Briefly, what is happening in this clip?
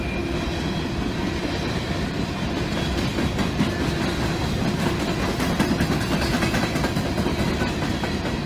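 Freight train of coal hopper cars rolling steadily past over a grade crossing: a continuous rumble with the clatter of steel wheels on the rails.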